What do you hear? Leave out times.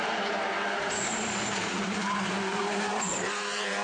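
Rally car at full speed on a tarmac stage, the engine at high revs.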